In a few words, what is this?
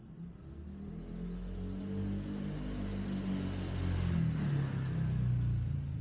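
vehicle engine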